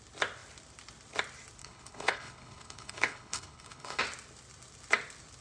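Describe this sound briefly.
Knife chopping a yellow onion.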